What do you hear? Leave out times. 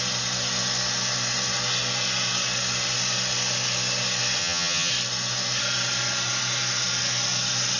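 Electric belt grinder switched on: its motor starts abruptly and runs steadily with a hum and the hiss of the abrasive belt.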